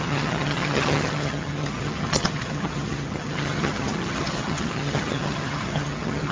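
Steady wind noise rushing over the microphone, with a low steady hum underneath and a few faint ticks.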